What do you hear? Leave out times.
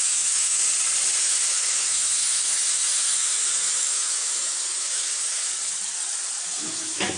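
Marinated mutton sizzling in hot oil in a steel kadai.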